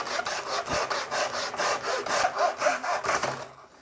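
Hand saw in a Nobex mitre saw box crosscutting a piece of timber to square its end, in quick, even back-and-forth strokes that stop shortly before the end.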